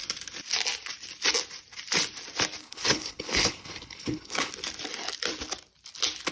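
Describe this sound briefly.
Clear plastic shrink wrap being torn and peeled off a boxed CD album, crinkling and crackling in quick, irregular snaps.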